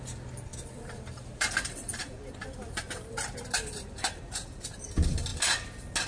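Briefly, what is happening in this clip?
Small metal and glass trinkets clinking and tapping as they are handled on a table.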